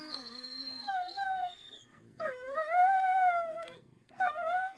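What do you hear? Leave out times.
Dog howling and whining in a string of long calls that waver up and down in pitch, about five of them with short breaks between.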